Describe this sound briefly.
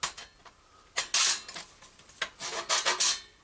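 Steel top cover of a cable box being pried up with a screwdriver, sheet metal scraping and clattering against the chassis in several short bursts.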